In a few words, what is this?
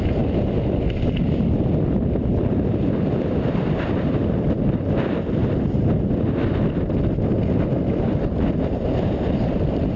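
wind noise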